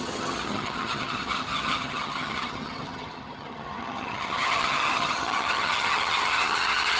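Low steady hum of a diesel shunting locomotive, then a loud metallic screech of steel railway wheels against rails that builds up from about halfway and cuts off abruptly near the end.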